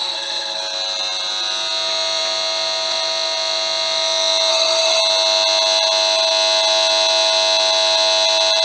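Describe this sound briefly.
Esmog Spion EMF meter's audio output giving a steady electric buzz of many layered tones that swells and fades as the meter is swept over grounded shielding.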